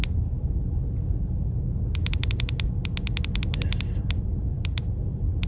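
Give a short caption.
Keypad buttons of a Baofeng UV-5R handheld radio pressed in quick runs of clicks, entering frequencies and menu settings by hand, over a steady low hum.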